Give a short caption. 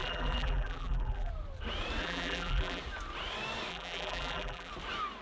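Handheld leaf blower blowing pine needles off a metal roof. It whines up and winds down in repeated short bursts.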